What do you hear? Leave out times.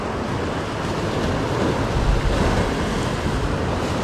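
Ocean surf washing against the rocks, swelling and easing a few times, with wind buffeting the microphone.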